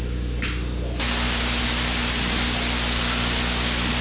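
Steady hiss and electrical hum of the recording's background noise, with no distinct sound; the hiss drops away for about the first second, then returns.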